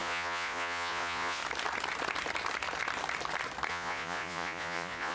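Crowd applauding, many hands clapping at once in a dense patter that eases slightly near the end.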